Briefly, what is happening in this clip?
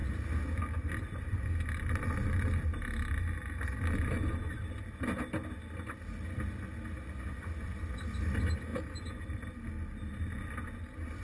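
1988 Jeep Wrangler YJ crawling slowly over a rocky trail, its engine a steady low rumble, with occasional knocks as it goes over the rocks.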